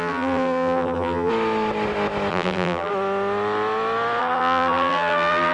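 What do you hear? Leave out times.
Yamaha R6 inline-four sport bike with an Akrapovic full exhaust system, ridden hard on a racetrack.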